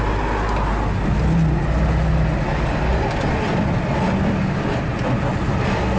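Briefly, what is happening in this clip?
Engine and road noise heard from inside a moving vehicle's cab: a steady low rumble, with the engine note shifting in pitch.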